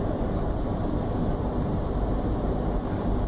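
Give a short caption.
Steady rumble and murmur inside the carriage of a Chinese-built CSR electric multiple unit.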